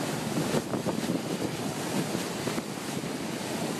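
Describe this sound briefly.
Steady rush of sea water along a motor yacht's hull, mixed with wind buffeting the microphone, over a faint low steady hum.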